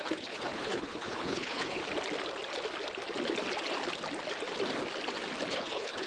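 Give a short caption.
Fast-flowing river water rushing past a wading angler close to the microphone.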